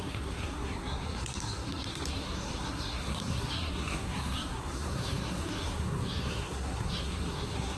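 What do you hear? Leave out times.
Domestic cat purring steadily, a continuous low rumble, while being stroked on the head and neck.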